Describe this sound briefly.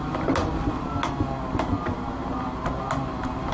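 Irregular light clicks and taps of things being handled on a desk.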